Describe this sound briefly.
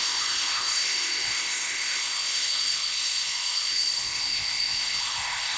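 Freight cars rolling past, steel wheels on rail giving a steady rumble, with several high squealing tones from the wheels held throughout.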